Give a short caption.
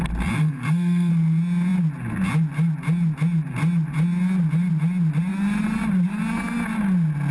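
Small two-stroke petrol engine of an HPI Baja 5SC 1/5-scale RC truck, heard from a camera mounted on the truck.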